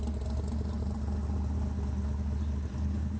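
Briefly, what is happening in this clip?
Classic Mopar cars driving slowly past one after another, their engines and exhausts rumbling with a steady low note.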